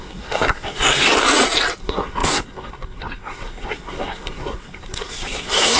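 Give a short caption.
Close-miked wet chewing and biting of whole cooked octopus, with dense small clicks throughout.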